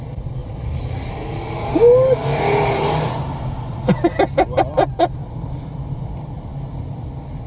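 Car driving slowly, heard from inside the cabin as a steady low engine and road hum, with a rush of noise that swells about one and a half seconds in and fades about a second and a half later.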